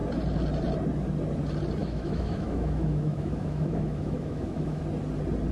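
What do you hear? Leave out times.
A woman in labour breathing through a contraction, blowing out through pursed lips, over a steady low rumble.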